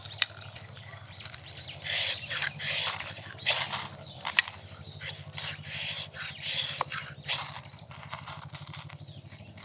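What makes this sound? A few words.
ferro rod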